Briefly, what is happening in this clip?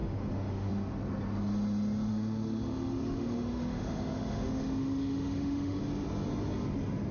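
BMW E36 328i's 2.8-litre straight-six engine at high revs, heard from inside the stripped cabin, its pitch climbing under acceleration and dropping back several times.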